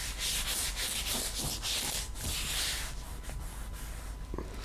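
A hand rubbing back and forth over the clear plastic film of a diamond painting canvas, a run of swishing strokes that grow fainter about halfway through, to press out trapped air.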